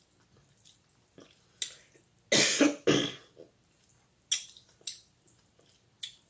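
A woman coughs twice in quick succession about two seconds in while eating food she calls hot, with a few short, sharp eating clicks before and after.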